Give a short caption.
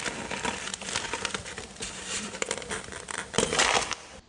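Purple gym chalk blocks topped with cornstarch being crushed and crumbled by hand: dense crunching and crackling of breaking chalk, with sharp cracks as pieces snap.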